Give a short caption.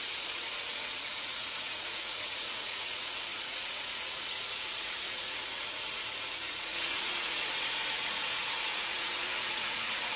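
Horizontal band sawmill running, its blade cutting lengthwise through a teak log: a steady mechanical hum under a dense, hissing sawing noise.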